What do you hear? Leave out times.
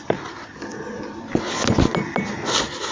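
Hilton single-cup drip coffee maker brewing: irregular gurgling and hissing bursts with scattered clicks.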